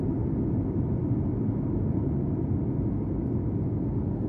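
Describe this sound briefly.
Airbus A321 landing, heard inside the cabin over the wing: steady engine and airflow noise on final approach.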